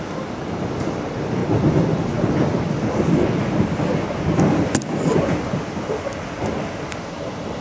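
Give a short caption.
Passenger train rumbling along the rails, heard from inside the carriage; the rumble swells and eases.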